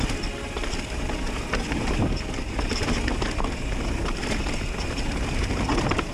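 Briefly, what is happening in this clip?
A mountain bike ridden along a rough dirt trail: wind buffets the microphone, the tyres rumble over the ground, and the bike rattles with short knocks over the bumps.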